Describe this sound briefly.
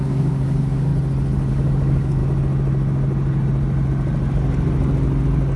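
Helicopter engine and rotor running steadily, heard from inside the cabin.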